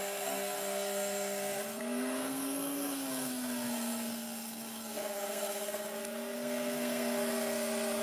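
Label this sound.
table saw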